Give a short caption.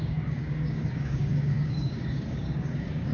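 Outdoor background.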